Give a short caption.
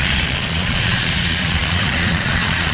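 A Boeing 737-800 runs its twin jet engines as it rolls along the runway: a steady low rumble with a hiss above it that does not rise or fall.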